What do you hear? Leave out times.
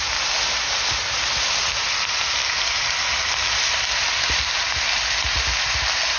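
Beef fat trimmings sizzling in a pot over a gas burner as they render into tallow: a steady hiss.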